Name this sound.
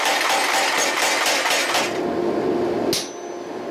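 hammer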